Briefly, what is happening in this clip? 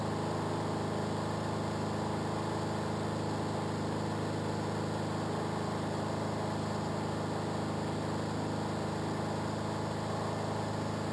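Engine and propeller of an SD-1 Minisport ultralight aircraft running at a steady drone, heard from inside the small cockpit.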